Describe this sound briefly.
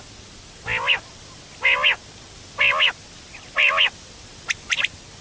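Common quail calling over and over.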